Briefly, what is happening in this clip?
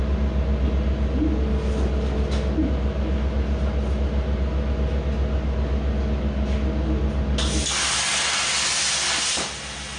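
Primeweld Cut60 plasma cutter setup humming steadily.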